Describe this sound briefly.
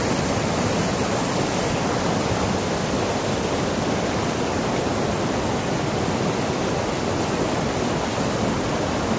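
Whitewater rapids of the Chiani river: fast, torrential river water rushing over rocks in a steady, unbroken wash of noise.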